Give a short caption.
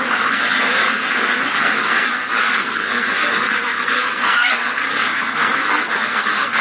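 A large flock of domestic ducks quacking all at once in a dense, unbroken din of overlapping calls, with a few single calls standing out now and then.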